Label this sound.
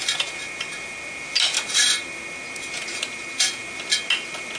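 fan connector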